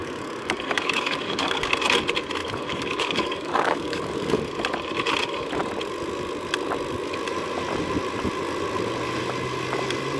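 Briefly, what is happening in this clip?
Riding noise from a bike-mounted camera on a recumbent cycle: steady tyre and wind hiss with frequent small rattles and clicks from the cycle and its bags.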